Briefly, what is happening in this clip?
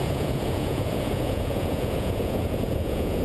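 2011 Corvette Z06's 7.0-litre LS7 V8 driven at speed on a road course, heard under a loud, steady rush of wind and road noise.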